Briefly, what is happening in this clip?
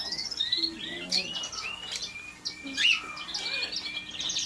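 Many caged pet birds in a bird shop calling together.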